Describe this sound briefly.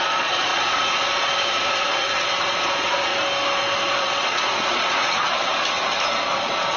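Roomba robot vacuum running across a hardwood floor with a steady whir.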